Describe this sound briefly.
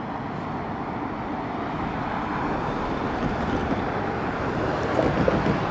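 Road traffic: cars passing on the street, each rising and fading away.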